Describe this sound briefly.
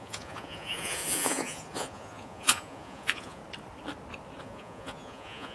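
Close-miked eating sounds: wet chewing and lip smacking with a scatter of mouth clicks, and three short slurps as blood cockle meat and sauce are sucked from the shells.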